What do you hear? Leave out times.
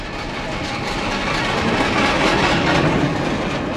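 A small rail trolley rolling along the track past close by.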